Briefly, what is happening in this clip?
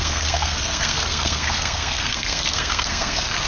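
Small shallow forest brook babbling and trickling over stones, a steady even flow.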